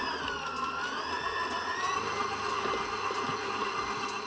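Electric stand mixer running, its flat beater working thick cookie dough: a steady motor whine that wavers slightly in pitch, then cuts off suddenly at the end.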